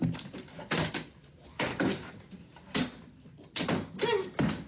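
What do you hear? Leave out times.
Plastic water bottles being flipped and landing on a tabletop: a quick, irregular run of hollow knocks and clatters as the bottles hit the table and tip over.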